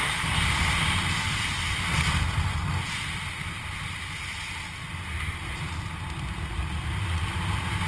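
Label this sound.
wind noise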